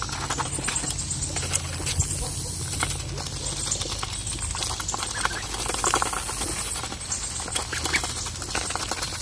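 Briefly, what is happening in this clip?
Domestic ducks feeding from a bowl of pelleted feed: their bills dabble and click in the pellets and knock against the bowl. The result is an irregular patter of small clicks.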